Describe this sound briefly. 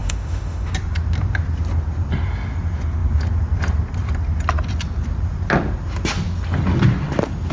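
Scattered light metallic clicks and knocks of a T-handle Allen key and fuel-rail hardware being worked loose on an engine's intake manifold.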